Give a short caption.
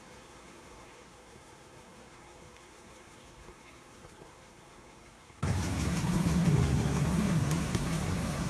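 A swarm of honeybees buzzes steadily around an open, crowded hive, with occasional low bumps on the microphone.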